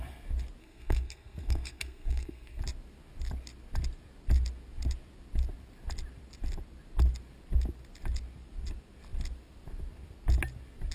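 Footsteps of a player walking on a grassy woodland trail, picked up by a camera worn on the body: low thuds about twice a second, with light clicks and rattles from the gear at each step.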